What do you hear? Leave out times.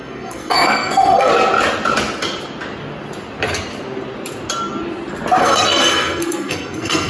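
Stainless-steel pots and tumblers clinking and clattering as a dishwasher is unloaded, in several separate bursts with a short metallic ring.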